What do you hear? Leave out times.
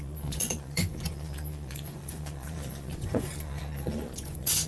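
Metal spoons clinking and scraping against ceramic bowls of rasmalai, with soft mouth sounds of eating the milky dessert. A steady low hum runs underneath.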